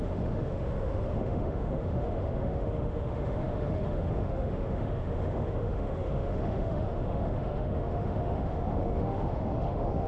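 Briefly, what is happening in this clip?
Wind rushing over a hood-mounted camera on a moving car, mixed with tyre and road noise; a steady, deep rush without breaks.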